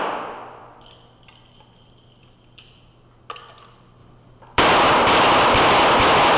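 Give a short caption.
Revolver fire in four strings of about six rapid shots each.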